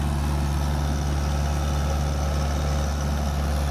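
Mahindra Arjun 555 tractor's diesel engine running at a steady, even drone while it tows other tractors chained behind it.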